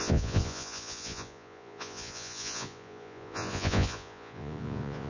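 Stick (arc) welding: a flux-coated electrode striking an arc against a steel bolt and bar, crackling and sizzling in three short bursts as the bolt is tack-welded in place.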